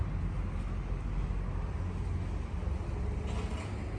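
Steady low outdoor rumble with no distinct event, the kind of background that traffic and wind on the microphone make, with a couple of faint ticks near the end.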